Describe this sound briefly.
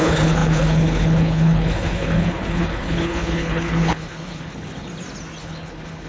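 A motor humming steadily.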